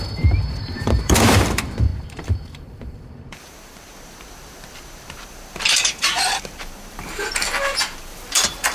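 A door is pulled open with a sharp knock and rattle about a second in; then, after an abrupt drop to quiet outdoor air, comes a series of short metallic clinks and rattles, like a chain-link fence gate being handled, the last and loudest near the end.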